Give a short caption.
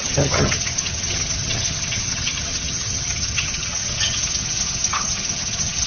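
Whole fish sizzling steadily as they fry on a flat pan over a gas flame.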